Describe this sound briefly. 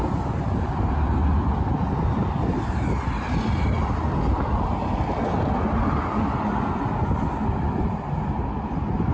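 Steady road traffic on a wide city road: cars and a bus passing.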